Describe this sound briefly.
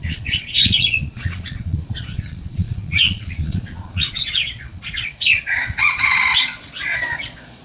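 Caged songbirds chirping in short, repeated bursts of high calls.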